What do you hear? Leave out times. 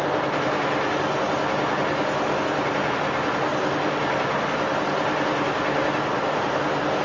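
Bench-mounted machine jigsaw (scroll saw) running steadily with a constant hum, its blade reciprocating as a small piece of wood is fed through it and cut.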